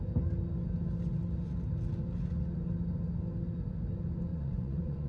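Steady cabin noise inside an Airbus A320-200 beside the wing: engine rumble and airflow hiss with a constant hum, the level not changing.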